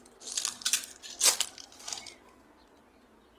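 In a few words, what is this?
crunching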